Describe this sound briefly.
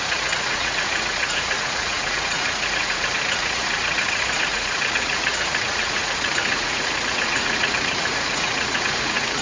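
Level-crossing warning bells ringing continuously and rapidly while the barriers are down, with vehicle engines idling underneath.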